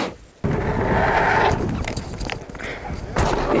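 Mountain bike rolling over a dirt track: a steady rush of tyre and wind noise with a low rumble and a few sharp knocks, starting abruptly under a second in.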